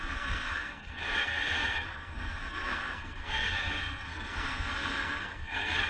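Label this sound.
snowboard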